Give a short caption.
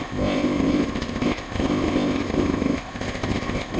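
Vintage off-road motorcycle engine being ridden hard on a trail, revving up and falling back over and over as the throttle opens and shuts.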